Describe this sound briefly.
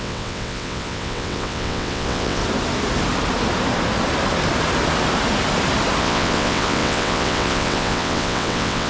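Steady rush of a rocky jungle stream flowing over stones in small rapids.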